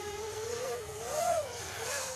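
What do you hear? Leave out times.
Quadcopter drone's electric motors and propellers buzzing in flight, the pitch wavering up and down with each throttle change. It grows louder when the drone comes close.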